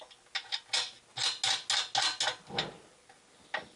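Light metallic clicks and taps of hex nuts being put on and threaded by hand onto the bolts of a bearing flange on a Koenders windmill compressor, a quick irregular run of them in the first part and a few faint ones near the end.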